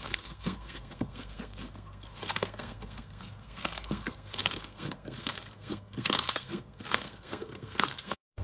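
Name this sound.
slime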